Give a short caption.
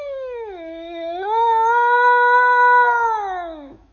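Husky puppy howling: a few short yips and whimpers.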